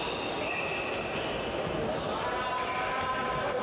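Futsal match play echoing in a sports hall: players' shoes squeaking on the court floor and the ball being struck and bouncing, with players calling out. High squeals come about half a second in and again through the second half.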